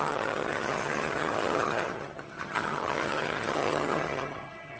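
Skateboard wheels rolling over rough concrete, a steady loud rumble.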